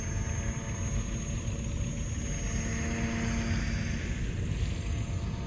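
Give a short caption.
Model Magnus-effect twin rotorcraft in flight: its spinning rotors make a whirring hum with a steady high whine.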